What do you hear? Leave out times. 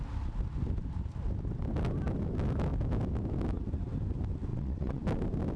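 Loud wind buffeting the microphone of a camera riding along with a group of road bikes at speed, a steady rumbling roar.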